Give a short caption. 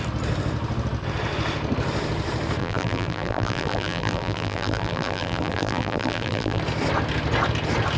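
A YX 160cc single-cylinder four-stroke pit bike engine idles steadily on its first run since a new cylinder head was fitted. Scattered small clicks and knocks sound over it.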